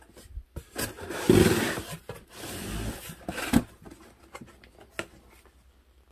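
Cardboard and paper scraping and rustling as a hand rummages in a cardboard box and slides a glossy paper catalogue out. The loudest scrape comes about one and a half seconds in and a second about two and a half seconds in, with a couple of sharp knocks after. It goes quiet near the end.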